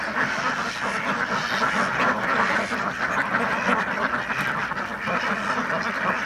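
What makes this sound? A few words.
duck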